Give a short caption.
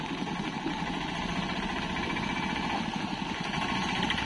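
Autorickshaw engine running with a rapid, rattly chug as the three-wheeler crawls through potholes.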